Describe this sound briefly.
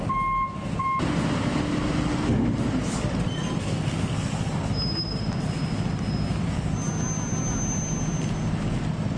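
Heavy truck's diesel engine running steadily with a deep hum.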